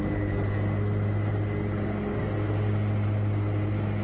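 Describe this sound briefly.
Riding lawn mower's engine running steadily while mowing, a constant low hum with a thin high whine above it.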